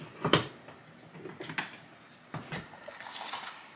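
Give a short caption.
Hard plastic storage tote being handled: a series of knocks and clicks as its latches are unsnapped and the lid is taken off.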